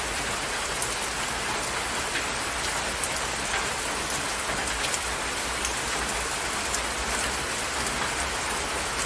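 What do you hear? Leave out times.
Steady rain falling, with drops hitting a water surface.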